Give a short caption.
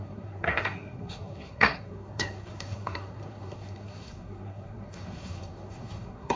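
A wooden spatula tossing salad in a glass bowl, with irregular clinks and knocks against the bowl and a small ceramic sauce dish, over a steady low hum.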